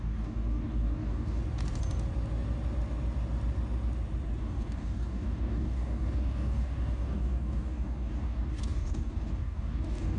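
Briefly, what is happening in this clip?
Scania N250UD Enviro 400MMC double-decker bus under way, heard from inside on the top deck: the diesel engine's steady low drone and road rumble, with occasional sharp knocks and rattles as the bus goes over bumps.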